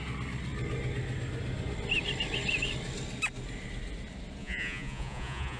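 Steady low rumble of road traffic from a nearby highway, with a brief run of high chirps about two seconds in and a single click a second later.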